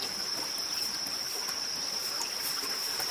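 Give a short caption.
A steady, high-pitched insect chorus drones without a break.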